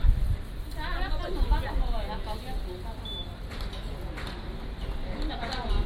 案山里, Magong City - In the temple square
In the temple square, Wind, Birds singing